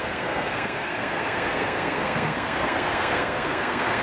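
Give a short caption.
A CNIM escalator running while being ridden, a steady loud mechanical rumble.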